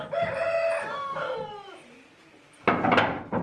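A rooster crowing once: a drawn-out call that holds its pitch, then falls away over about two seconds. Near the end comes a short, harsh burst of noise about as loud as the crow.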